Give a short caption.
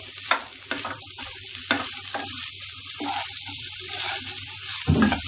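Wooden spatula stirring and scraping soya chunks, capsicum and onion with spices in a hot nonstick pan, over a steady sizzling hiss.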